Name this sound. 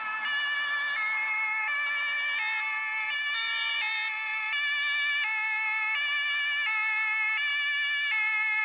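fire engine siren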